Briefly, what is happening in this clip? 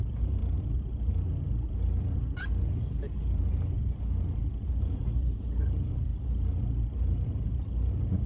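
Low, steady rumble of a motorboat's engine running.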